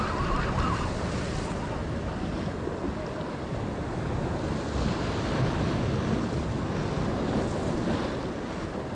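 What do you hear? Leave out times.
Sea waves washing against a rocky shore, a steady rush of surf with wind buffeting the microphone.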